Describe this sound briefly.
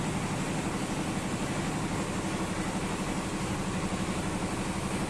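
An engine running steadily at idle, a low hum with a fast, even pulse.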